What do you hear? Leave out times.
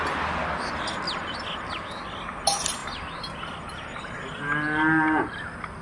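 A string of different animal calls, one after another.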